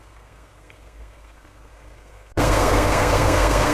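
Red wine boiling hard around meatballs in a pan over high heat, boiling off its alcohol: a loud, even bubbling hiss that starts suddenly about two and a half seconds in. Before it there is only a faint low hum.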